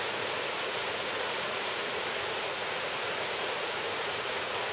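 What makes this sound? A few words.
rushing noise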